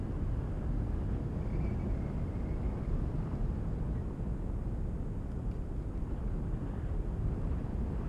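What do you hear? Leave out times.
Steady wind rushing and buffeting across the microphone, as in paragliding flight.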